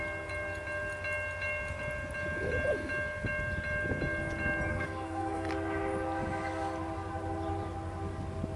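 Approaching Norfolk Southern freight locomotive's multi-chime air horn held as one long chord of several notes, its notes shifting about halfway through, over a low steady rumble of the train.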